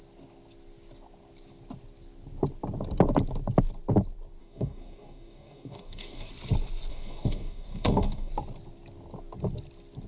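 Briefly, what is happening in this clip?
Repeated knocks and thumps against a plastic fishing kayak as a yellowtail is gaffed alongside.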